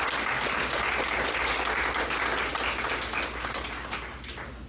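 Audience applauding, the clapping dense at first and thinning out to a few claps near the end.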